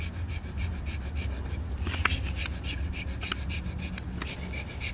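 Pit bull panting quickly and rhythmically, about five breaths a second, over a steady low hum, with a few sharp clicks in the middle.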